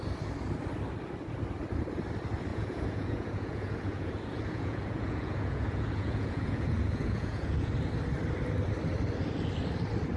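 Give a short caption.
Steady vehicle noise: a small box truck's engine running, with road traffic noise around it.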